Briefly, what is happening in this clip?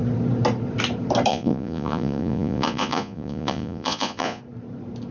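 Metal parts of a VZ 58 rifle clicking and clinking as it is reassembled. Two quick runs of sharp taps, five to seven strikes each, come from a roll pin being hammered in.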